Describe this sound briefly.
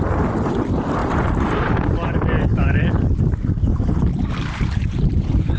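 Wind buffeting the phone's microphone in a steady, loud rumble, with faint voices breaking through now and then.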